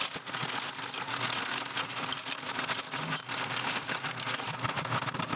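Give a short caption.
Royal Sovereign FS-500 electric coin sorter running.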